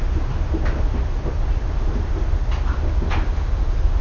room window, Gojo Guest House Annex, Kyoto - wooden corridor, rainy night
steps and drops